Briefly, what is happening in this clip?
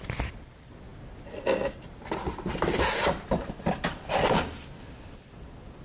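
Handling noise as a satellite receiver is moved about in its cardboard box: scattered scrapes, taps and rustles in three short clusters.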